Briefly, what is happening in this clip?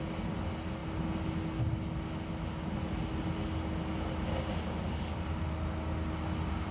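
Running sound inside an 813 series electric train's motor car at speed: a steady hum from the traction motors at a held pitch over the rumble of wheels on rail.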